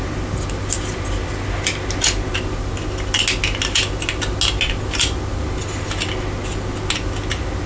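Scattered small clicks and taps of a grey plastic interior piece being pressed into a diecast metal toy van body, over a faint steady low hum.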